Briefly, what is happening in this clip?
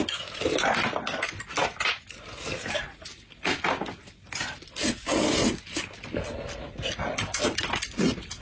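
Close-miked eating sounds: slurping and chewing, with spoons and chopsticks clicking against cups, in a dense run of short bursts.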